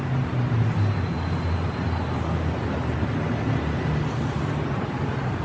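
Passenger jeepney engine running steadily with a low rumble and road noise, heard from inside the vehicle.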